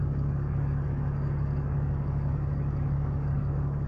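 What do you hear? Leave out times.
Double-decker bus engine running with a steady low drone, heard from inside on the upper deck.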